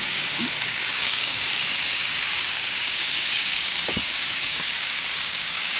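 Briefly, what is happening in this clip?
Small plastic clicks from handling a Kato N gauge model railway car.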